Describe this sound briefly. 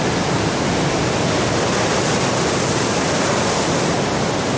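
Very large ocean waves breaking: a steady rushing surf noise.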